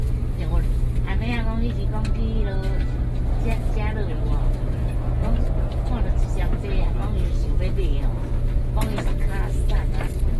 from Banqiao Station to Taoyuan Station, Binaural recordings, Zoom H4n+ Soundman OKM II